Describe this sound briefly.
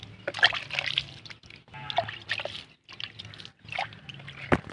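Potting soil pouring from a plastic packet into a small metal pot, in several short spills of rustling, trickling soil with a few sharp knocks.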